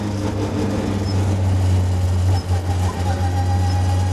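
Mk2 Ford Escort rally car's engine driving on the road, heard from inside the cabin: a loud, steady drone with a brief dip about two and a half seconds in.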